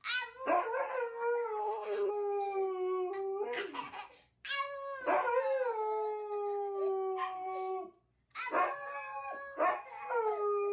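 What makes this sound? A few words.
dog howl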